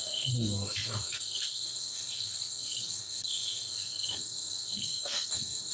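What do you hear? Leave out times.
Steady high-pitched insect chorus.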